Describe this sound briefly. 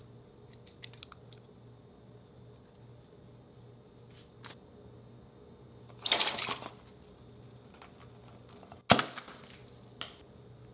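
Green silicone spatula stirring wet white glue slime in a glass bowl.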